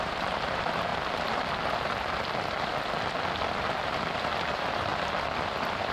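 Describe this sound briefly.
Heavy rain falling steadily: a dense, even hiss of countless drops, with no lulls or thunder.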